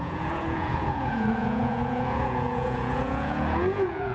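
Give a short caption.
Ferrari 488 drifting: the engine's revs rise and fall again and again over continuous tyre squeal and skidding.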